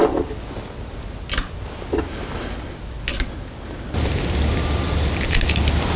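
A few light, separate clicks as cartridges are seated in the cylinder of a CO2 BB revolver and the revolver is handled. About halfway through, a steady low outdoor rumble comes in, and a sharper cluster of clicks sounds near the end.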